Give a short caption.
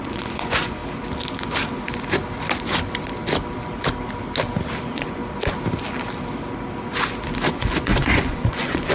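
Slime being squeezed, poked and stretched by hand, giving irregular sharp little pops and clicks.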